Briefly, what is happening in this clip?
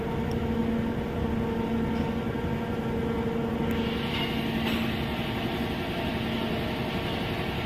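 A machine running with a steady hum, with a few light clicks.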